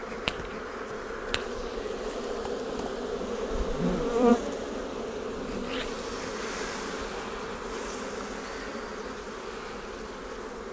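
A honey bee colony buzzing steadily around an opened hive, with a brief louder swell about four seconds in and a few light clicks.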